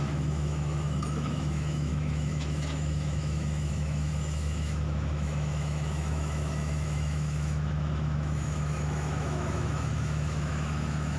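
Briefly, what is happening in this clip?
Hitachi Zaxis 48U mini excavator's diesel engine running at a steady, unchanging pitch.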